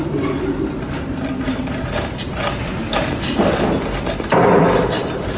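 A pushed luggage cart rattling, its wheels knocking irregularly over the floor as it rolls along with footsteps, with one loud thump about four seconds in that dies away over about half a second.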